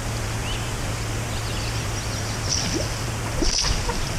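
A fish striking a topwater frog popper: one brief splash at the surface about three and a half seconds in, over faint bird chirps.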